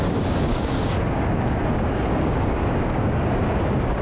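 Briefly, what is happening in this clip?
Loud, steady wind noise on the microphone mixed with rushing water and spray from a Nacra 20 beach catamaran's hulls sailing fast in strong breeze.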